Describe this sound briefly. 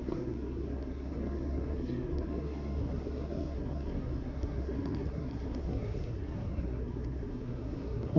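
Motorcycle engine running at low road speed along with road and wind noise.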